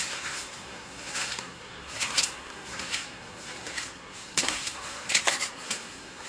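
Irregular plastic clicks and light taps as underfloor-heating pipe is laid and walked across studded insulation panels, with a few sharper clicks about four and a half to five and a half seconds in.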